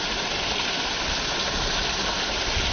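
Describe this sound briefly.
Steady rush of water spilling through the leaking gates of a river lock, with irregular low rumble of wind on the microphone beneath it.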